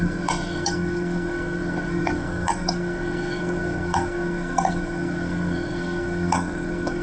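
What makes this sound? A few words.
computer clicking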